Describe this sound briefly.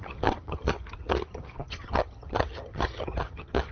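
Close-up eating sounds of a person eating rice noodles in soup: several loud slurps of noodles, with chewing and crunching in between.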